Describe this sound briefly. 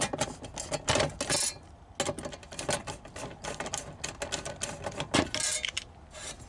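Screwdriver working a Phillips screw out of a metal tape-reel flange: rapid, irregular clicks and short scrapes of metal on metal.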